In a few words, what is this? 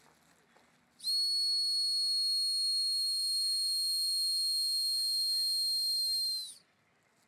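whistle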